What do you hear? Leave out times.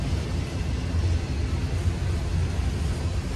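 Freight train of autorack cars rolling past as it gathers speed: a steady low rumble of steel wheels on rail.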